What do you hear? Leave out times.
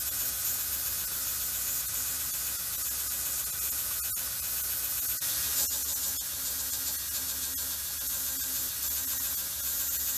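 Belt-converted Rotorex surface grinder running an abrasive belt over its contact wheel, grinding a flat steel workpiece on the chuck: a steady high hiss of belt on steel over a low motor hum.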